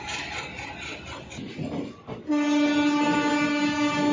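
Diesel locomotive horn starting suddenly about halfway through and holding one long, steady, loud blast. Before it there is only general station noise.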